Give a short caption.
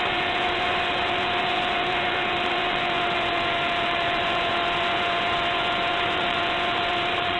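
RC plane's motor and propeller heard from a camera on board in flight: a steady, loud whining drone over a constant rushing noise.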